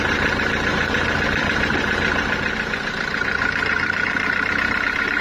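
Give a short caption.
Band sawmill running and sawing through a large teak log.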